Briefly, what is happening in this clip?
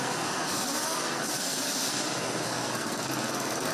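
Ambient city street traffic: motorbikes and cars passing, a steady background hum with a couple of brief swells as vehicles go by.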